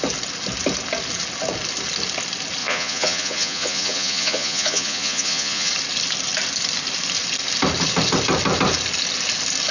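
Apple fritters deep-frying in a pot of hot oil: a steady high sizzle scattered with small crackles and pops. About seven and a half seconds in, a wooden spoon knocks and scrapes for about a second as the last of the batter goes into the oil.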